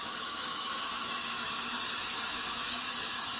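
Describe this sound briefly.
Steam hissing steadily and loudly from the Flying Scotsman, an LNER A3 Pacific steam locomotive.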